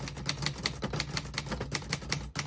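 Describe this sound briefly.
1950 Underwood Universal manual portable typewriter being typed on.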